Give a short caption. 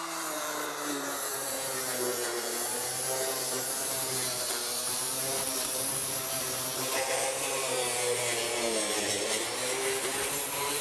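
Angle grinder with a continuous-rim ceramic tile blade cutting through vinyl siding, its motor whine dipping and recovering as the blade bites.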